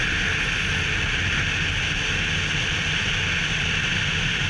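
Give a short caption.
BMW R 1200 GS motorcycle cruising at a steady road speed: a steady rush of wind over a helmet-mounted camera, with the flat-twin engine running underneath and no change in revs.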